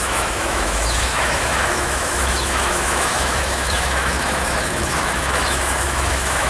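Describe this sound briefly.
Insects buzzing and birds chirping now and then in grassland.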